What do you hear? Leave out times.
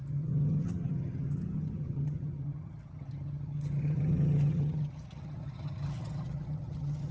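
Nissan 350Z's 3.5-litre V6 running through a new Tomei aftermarket exhaust: it idles steadily.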